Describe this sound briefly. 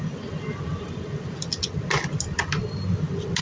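A small blade cutting and shaving pieces off a bar of black soap: sharp, irregular clicks and crisp scrapes as the pieces snap off, over a faint low hum.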